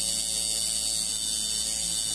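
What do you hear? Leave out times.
Coil tattoo machine buzzing steadily while shading on artificial practice skin.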